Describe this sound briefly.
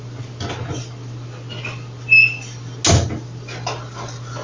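Kitchen clatter: irregular knocks, clicks and clinks of utensils and kitchenware being handled on a counter.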